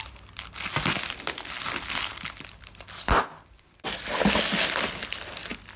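Plastic bag and bubble wrap crinkling as they are handled and pulled apart, with one sharp snap about halfway through.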